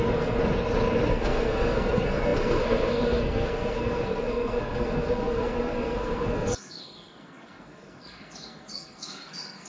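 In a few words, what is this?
train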